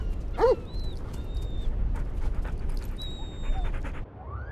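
Dog whimpering: two short whines, each rising and falling in pitch, near the start, followed by faint clicks and a few thin high whistles. The sound cuts off abruptly near the end.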